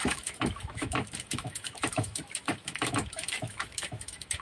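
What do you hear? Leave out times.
Small fishing boat at sea: irregular knocks and taps on the hull with splashing water, during handline fishing for skipjack tuna.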